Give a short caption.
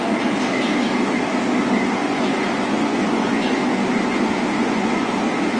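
Steady train noise at an unchanging level, with faint clicks now and then.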